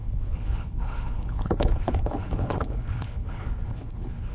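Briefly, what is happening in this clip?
Small waves lapping against a plastic kayak hull.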